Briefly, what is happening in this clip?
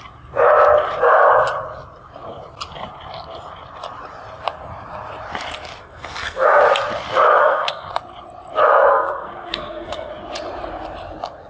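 Close-miked chewing and crunching of raw vegetables and food eaten by hand, with small clicks and wet mouth sounds.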